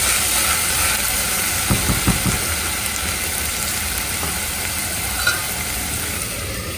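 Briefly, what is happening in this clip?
Sliced onions, curry leaves and ginger, garlic and green-chilli paste sizzling in oil in an enamelled pot, stirred with a silicone spatula.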